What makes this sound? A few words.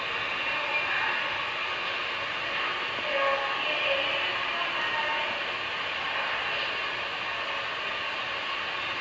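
noise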